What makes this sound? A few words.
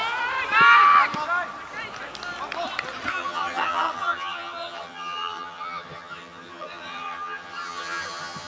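football match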